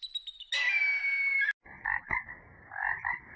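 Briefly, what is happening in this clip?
A run of different animal calls.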